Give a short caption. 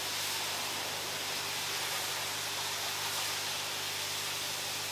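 Pressure washer running steadily: a constant motor hum under the hiss of its water jet spraying onto a shampooed rug.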